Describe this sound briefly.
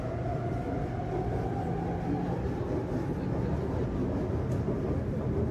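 Taipei Metro C301 steel-wheel train accelerating away from a station, heard from inside the car: steady rumble of wheels on rail.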